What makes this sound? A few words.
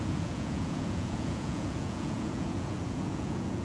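river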